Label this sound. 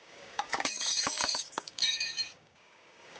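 objects crushed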